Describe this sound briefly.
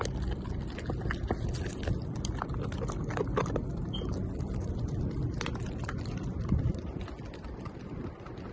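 German Shepherd puppy eating raw chicken and meat from a stainless steel bowl: wet chewing and slurping with irregular sharp clicks.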